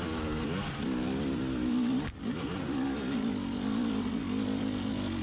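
Fuel-injected 300 cc two-stroke single of a 2020 KTM 300 XC TPI enduro bike being ridden up a dirt trail, its revs rising and falling with the throttle, with a sudden brief dip in loudness about two seconds in.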